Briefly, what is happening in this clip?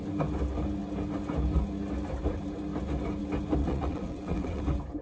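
Samsung front-loading washing machine turning its drum during the wash phase.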